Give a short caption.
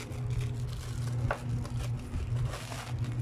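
A clear plastic bag crinkling and rustling as it is handled and worked off a bench multimeter.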